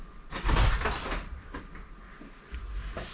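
A boat propeller on its shaft being turned by hand on a static balancing stand to check its balance: a knock about half a second in with a short rattle as it rolls, then a few faint clicks as it settles.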